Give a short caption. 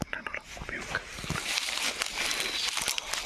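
Dry bamboo leaf litter crunching and rustling under footsteps and hands, an uneven run of crackles throughout.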